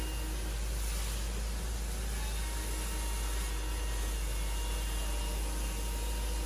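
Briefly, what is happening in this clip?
A moving truck's engine and road noise heard from inside the cab: a steady, deep rumble.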